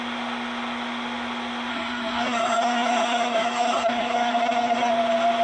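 Metal lathe running with a steady hum while a threading tool takes a light pass along a stainless steel shaft. About two seconds in, a steady high-pitched squeal of tool chatter starts and lasts about three seconds; a spindle speed too high for the cut causes it, and slowing the lathe cures it.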